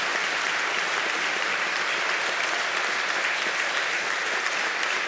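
Chamber full of legislators and guests applauding, many hands clapping at once at a steady level.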